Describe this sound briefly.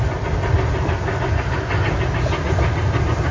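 Distant steam locomotive working hard.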